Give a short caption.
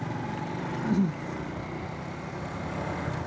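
Honda CD-70 motorcycle's small single-cylinder four-stroke engine running at a steady cruise, heard from the rider's position over a continuous rush of wind and road noise.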